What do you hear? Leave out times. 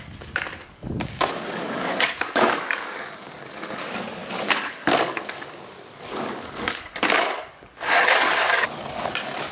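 Skateboard wheels rolling on rough asphalt, broken by many sharp clacks of tail pops, board flips and landings as flatground tricks are tried.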